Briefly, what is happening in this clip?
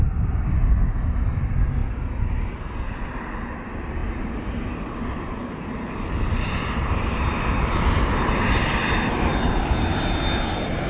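McDonnell Douglas MD-80-series jet airliner's rear-mounted jet engines on landing approach: a steady deep rumble with a shifting, sweeping roar as the jet passes.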